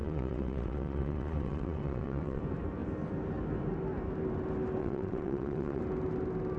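Airbus A321 jet engines at take-off thrust during the take-off roll, heard from inside the cabin over the wing: loud, steady engine noise with runway rumble underneath. A steady whine grows stronger about halfway through.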